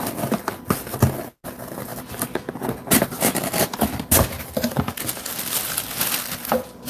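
Corrugated cardboard mailer box being opened by hand: the tucked lid flap scrapes and clicks free, with paper rustling and crinkling as the lid comes up. A sharp snap about halfway through is the loudest sound, and the audio cuts out for a moment just under one and a half seconds in.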